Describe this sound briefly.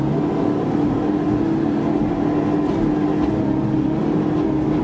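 Vimek 404 T3 small forest harvester's engine and hydraulics running steadily under load, heard from inside the cab, while the crane and harvester head work a felled stem.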